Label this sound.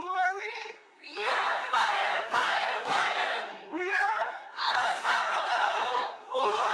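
children chanting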